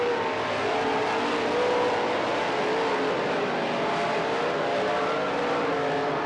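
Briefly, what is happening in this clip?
A field of dirt-track modified race cars running at speed, their V8 engines rising and falling in pitch as they work around the oval.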